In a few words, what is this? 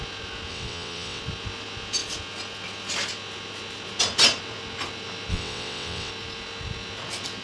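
power tool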